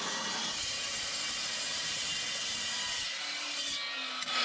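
Porter-Cable 14-inch metal-cutting dry chop saw cutting through a Grade 8 steel bolt: a steady grinding hiss of blade on steel. About three seconds in, a low tone appears and slowly falls in pitch, and the sound grows louder near the end.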